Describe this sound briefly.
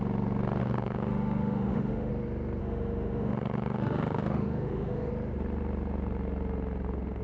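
2021 Honda Africa Twin DCT's 1100 cc parallel-twin engine on its stock exhaust, running at low revs.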